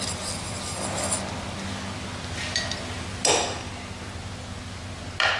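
Two sharp metal clinks about two seconds apart, each ringing briefly, with a lighter tick just before the first, as the stainless steel pump bearing housing and tools are handled on a steel workbench. A low steady hum runs underneath.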